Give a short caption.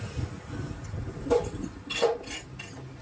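Hammer blows on steel in a machine shop.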